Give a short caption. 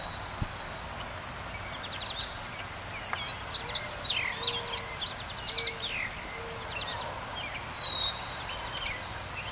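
Small birds calling: short falling chirps and several bursts of rapid chirping notes, over a steady thin high-pitched tone.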